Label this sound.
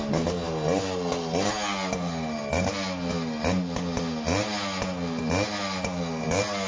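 motorcycle engine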